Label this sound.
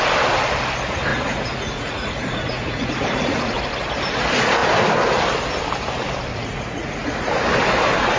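waves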